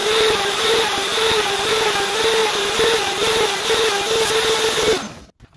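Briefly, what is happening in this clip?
Electric plunge router running at speed in a homemade router-sled planer, its bit cutting across the face of a wooden board.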